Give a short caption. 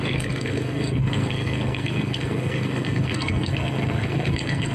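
Small motorcycle engine running at a steady low speed, with rattling and a few sharper knocks from the bike jolting over a rough dirt track.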